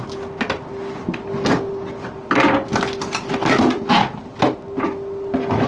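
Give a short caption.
Cardboard shipping box being opened by hand: packing tape peeled off, flaps pulled open and crumpled paper packing rustled, in a run of short rasps and crackles. Underneath is the steady noise of a loud household boiler, with a low hum that comes and goes.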